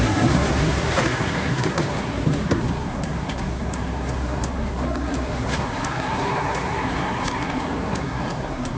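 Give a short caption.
The GM 8.1-litre V8 gas engine of a parked shuttle bus idling steadily, heard from inside the cab. A regular light clicking runs over it.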